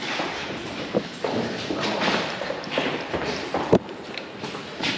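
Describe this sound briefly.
Indistinct voices and footsteps on a hard floor, with about five sharp knocks or clicks spread through.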